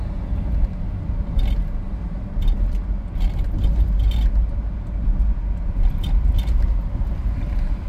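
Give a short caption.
Steady road and engine rumble of a car driving at highway speed, heard inside the cabin.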